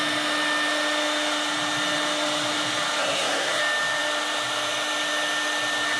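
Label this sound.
CNC router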